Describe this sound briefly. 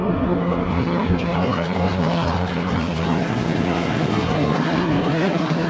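Radial engines of a four-ship formation of North American T-6 Texan warbirds running in a loud, steady drone.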